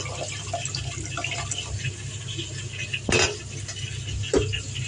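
Water poured from a pot into a metal rice cooker pot of rice, trickling and dripping. A sharp knock about three seconds in is the loudest sound, with a lighter one a second later.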